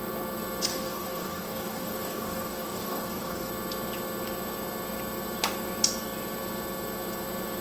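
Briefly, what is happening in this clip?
Steady electrical hum made of several fixed tones over a low hiss, with a few faint, brief clicks scattered through it.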